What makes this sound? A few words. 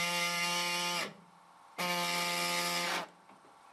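air saw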